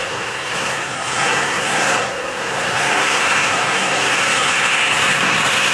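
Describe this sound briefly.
Road vehicles driving over a railroad grade crossing.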